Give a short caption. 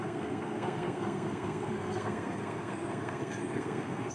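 Komatsu PC120-5 hydraulic crawler excavator working: its diesel engine runs under load, with metal clanking and squealing from the steel tracks and bucket.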